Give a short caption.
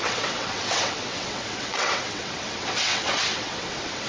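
Light clicks and knocks, irregular and about seven in all, from model railway track pieces being handled and fitted on the baseboard.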